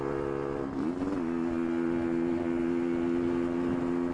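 Motorcycle engine running steadily while riding. About a second in, its note dips briefly, then settles at a slightly higher steady pitch.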